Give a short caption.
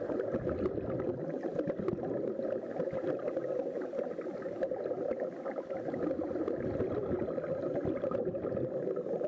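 Muffled, steady underwater drone picked up by a submerged camera, with a few faint steady tones above it.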